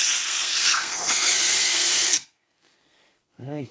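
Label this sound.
air blow gun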